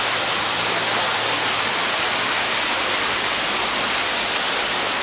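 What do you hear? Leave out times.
A steady, loud, high hiss of noise with no breaks or distinct events.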